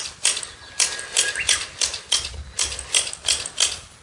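Hand scissors snipping buckwheat sprouts at ground level during harvest: a quick, even run of sharp snips, about three a second.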